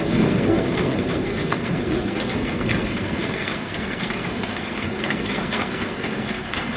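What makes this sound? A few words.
thunderstorm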